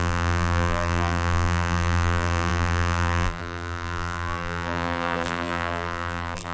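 Roadside noise: a steady rumble of vehicles on the highway and idling nearby, with faint voices of people talking. About halfway through it drops abruptly to a quieter hiss, with a few sharp clicks near the end.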